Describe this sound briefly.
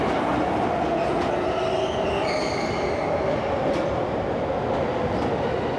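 Electric commuter train pulling in along a station platform, its motor whine falling slowly in pitch as it brakes, over the steady noise of the cars rolling past.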